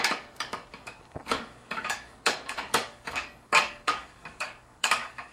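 Adjustable ratcheting wrench clicking as it tightens a rear axle nut on an e-bike: quiet, irregular clicks, a few a second.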